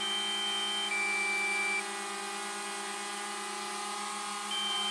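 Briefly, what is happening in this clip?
DJI Mavic Mini's propellers buzzing steadily as it hovers and moves.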